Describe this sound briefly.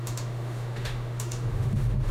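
Typing on a computer keyboard.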